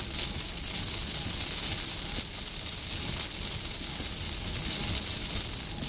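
Heavy rain on a moving car's windshield and body, mixed with steady tyre and engine noise on the wet highway.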